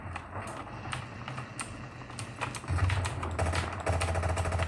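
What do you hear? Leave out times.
Keys clattering on a gaming keyboard, with mouse clicks, during fast play of a first-person shooter.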